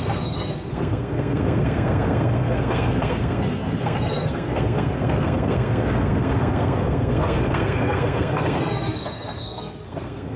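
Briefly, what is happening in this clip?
Freight train cars rolling past on the rails, with clicking over rail joints and several brief high-pitched wheel squeals.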